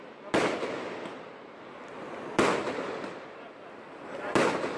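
Fireworks display: aerial shells bursting overhead, three sharp bangs about two seconds apart, each dying away slowly.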